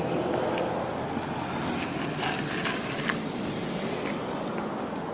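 Steady road traffic noise from vehicles running nearby, slowly fading, with a few faint light clicks.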